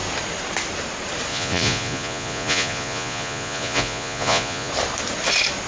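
A few irregular light knocks and clicks, with one louder knock about one and a half seconds in, over faint background hiss.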